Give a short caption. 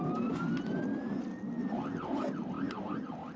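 Ambulance siren sounding close by: a rising wail.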